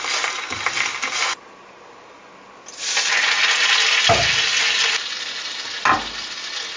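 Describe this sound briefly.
Dried baby shrimp being stir-fried in a nonstick frying pan, a light crackling sizzle with the spatula scraping and tapping against the pan, broken by two short pauses. It opens with a loud plastic-bag rustle as the frozen bag of shrimp is handled.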